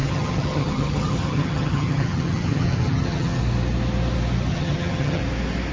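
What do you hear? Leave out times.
Steady low rumble of city road traffic, with a constant low hum underneath.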